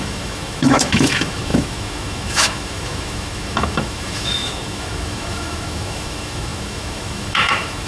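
Knocks and clicks of things being handled on a stainless steel kitchen scale: a metal weight lifted off and a plastic bowl set down on the platform. A brief faint beep comes midway, and a sharp click near the end is the loudest sound.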